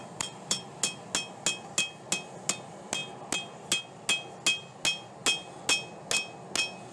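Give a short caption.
Hand hammer striking the jaws of blacksmith tongs on a Doyle anvil, each blow ringing: a few blows.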